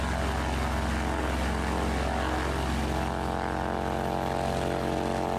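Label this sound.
propeller plane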